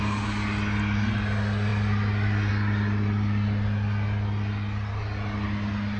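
Light aircraft's piston engine and propeller running at a steady speed: an even, loud drone.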